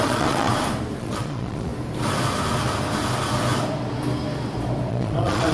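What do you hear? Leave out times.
Lely Astronaut robotic milking unit running as its arm moves in under the cow to attach the teat cups: a steady mechanical hum and hiss.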